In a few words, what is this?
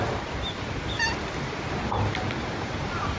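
cat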